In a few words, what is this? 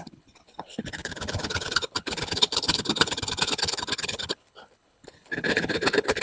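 hacksaw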